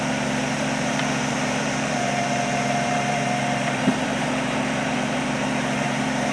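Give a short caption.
Kubota compact tractor's diesel engine running steadily while its backhoe works.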